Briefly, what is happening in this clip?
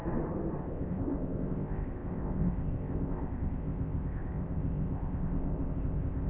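Airbus A350-1000 jetliner's Rolls-Royce Trent XWB engines: a loud, continuous deep jet roar and rumble.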